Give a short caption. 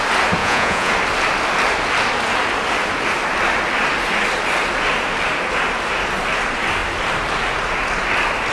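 A piano's last chord dies away.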